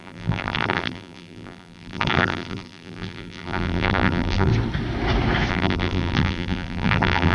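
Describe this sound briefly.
Desk-work sounds: computer keyboard keys clicking and papers being handled.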